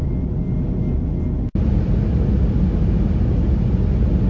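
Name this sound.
airliner cabin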